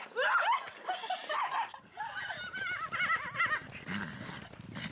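Horse whinnying: a long neigh with rising squeals that then wavers rapidly up and down, followed by lower, rougher sounds near the end.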